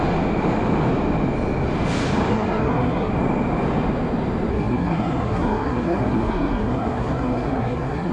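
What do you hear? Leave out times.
Moskva-2020 Moscow Metro train running through the tunnel: a steady low rumble with a high drifting whine from the traction drive and occasional clicks over rail joints.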